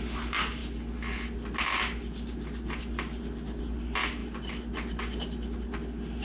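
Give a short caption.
A knife cutting through a coyote hide's ear cartilage as it is trimmed away around the ear opening: a few short, faint scraping cuts.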